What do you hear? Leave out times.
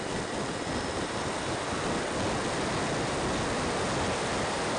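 Rush of airflow and the whine of a Radjet's 3800kv brushless motor spinning a 5x5 propeller, heard on the plane's own onboard keyfob camera.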